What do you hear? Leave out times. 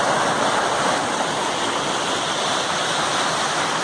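Mountain beck in spate, steady rushing of water over rocks.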